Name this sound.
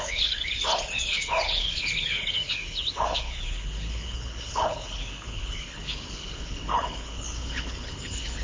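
birds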